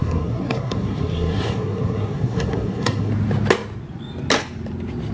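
Cardboard product box being handled and opened by hand: small scrapes and light clicks, with two sharper clicks a little under a second apart near the middle.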